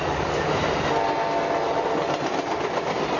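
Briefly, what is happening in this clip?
Amtrak GE P42DC locomotive's K5LA five-chime air horn played as a horn show: a long series of blasts with short breaks.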